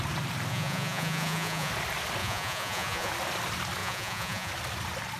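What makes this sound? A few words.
bicycle splashing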